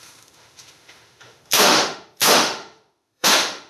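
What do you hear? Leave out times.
Three shots from a Smith & Wesson Model 12 snub-nose .38 Special revolver, each echoing in an indoor range.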